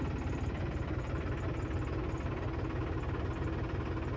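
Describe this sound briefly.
Tractor engine running steadily at low speed, heard from inside the cab.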